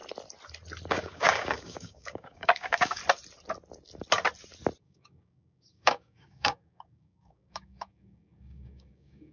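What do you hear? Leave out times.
Karambit knife slashing through water-filled plastic soda bottles: sharp cracks and crunches of the plastic being cut, with water spraying and splashing out over concrete.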